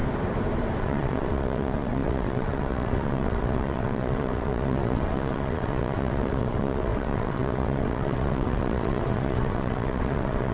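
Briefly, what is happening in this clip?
Car cabin noise while driving at a steady pace: an even, unbroken drone of tyres on the road and engine hum.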